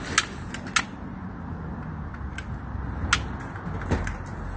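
Sharp clicks of a long-nosed butane utility lighter being triggered to light charcoal briquettes: three in the first second and one more a little past three seconds, over a faint low rumble.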